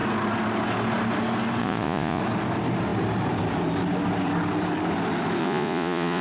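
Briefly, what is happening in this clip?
A pack of street stock race cars running laps on a dirt oval, many engines sounding at once, their pitches rising and falling as the cars go through the turns.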